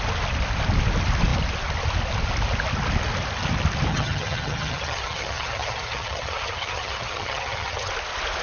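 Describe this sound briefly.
Steady rush of flowing stream water.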